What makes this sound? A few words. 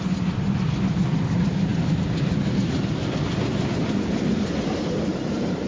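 steam train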